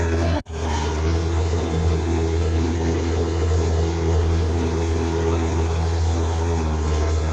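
Bobcat 753 skid steer's diesel engine running steadily close by, a constant low hum. The sound cuts out for an instant about half a second in.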